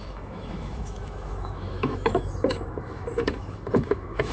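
A handful of light, irregular clicks and taps of a screwdriver working in a plastic wing-mirror housing, starting about two seconds in, over a faint steady hum.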